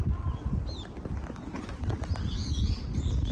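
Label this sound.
bird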